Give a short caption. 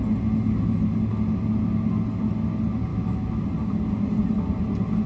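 Steady low rumble and hum in the cabin of a Boeing 777-300ER as it taxis after landing, from its engines at idle and its wheels rolling on the taxiway.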